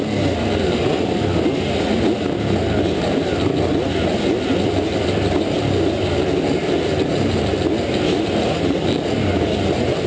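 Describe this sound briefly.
Two-stroke motocross bikes revving hard at the starting gate, among them a 1989 Honda CR250R single-cylinder two-stroke.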